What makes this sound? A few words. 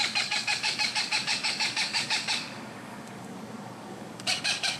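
hawk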